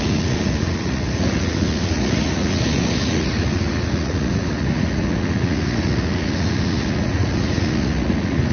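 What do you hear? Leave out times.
High-pressure spray wand at a self-serve car wash rinsing soap off a minivan: a steady hissing rush of water.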